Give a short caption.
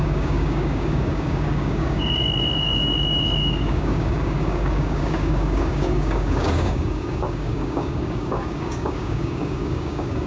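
Steady hum of a metro train car standing at a platform.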